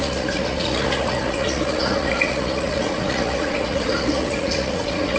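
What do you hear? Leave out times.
Bathroom tap running steadily into a sink while face wash is lathered and rinsed.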